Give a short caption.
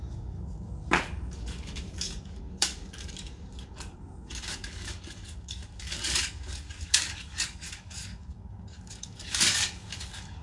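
Plastic and parts of a smashed DJI FPV drone being snapped and broken apart.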